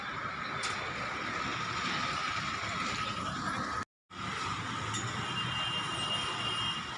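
Steady street traffic noise with a continuous high hum and low rumble. The sound cuts out for a moment about four seconds in.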